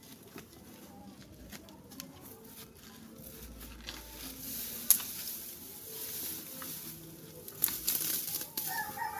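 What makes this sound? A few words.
rooster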